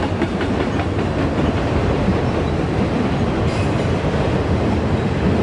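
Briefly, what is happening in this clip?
Freight train of autorack cars rolling past steadily, the wheels clicking over the rail joints.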